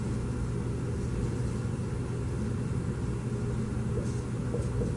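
Steady low hum of room background noise, with a few faint squeaks of a marker drawing on a whiteboard near the end.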